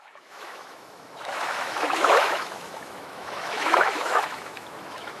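Sea waves washing in, heard as two swelling surges of hissing surf about a second and a half apart, then a lower wash.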